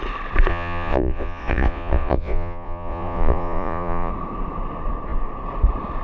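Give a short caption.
Shallow surf washing and sloshing around a wading angler.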